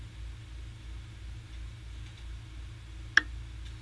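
A steady, pulsing low rumble, with a single sharp clink of a fork against a plate about three and a half seconds in.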